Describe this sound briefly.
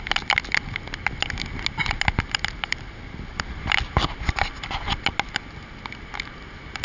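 Irregular sharp ticks of wind-driven rain and icy pellets striking the camera's waterproof housing, over a low, steady rush.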